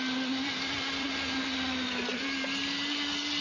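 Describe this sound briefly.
Concrete poker vibrator running steadily with a high, even hum, its pitch dipping briefly a few times as the needle is worked through the wet concrete.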